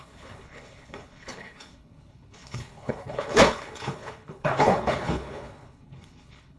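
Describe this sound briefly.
Cardboard retail box of Upper Deck hockey card packs being handled and opened, its flaps tearing and the foil pack wrappers rustling and crinkling, with scattered light clicks and knocks on the glass counter.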